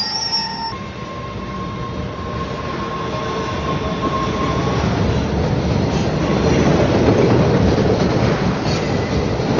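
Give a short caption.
MBTA Red Line subway trains in an underground station.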